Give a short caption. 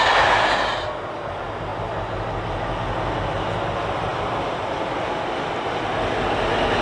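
Passenger coaches of a charter train rolling past with wheel clatter.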